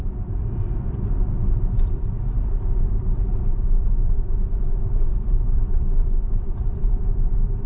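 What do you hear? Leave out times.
Steady low rumble of road and tyre noise heard inside the cabin of a Tesla electric car cruising at low city speed, with no engine sound.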